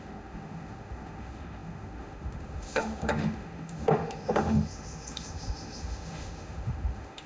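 Eating with the hands close to the microphone: a few wet lip smacks and sucking sounds about halfway through, the loudest a little past the middle, followed by a brief high chirping sound.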